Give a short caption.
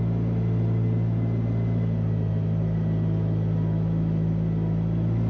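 Compact farm loader's engine running at a steady speed while the loader pushes manure along the alley with its scraper blade.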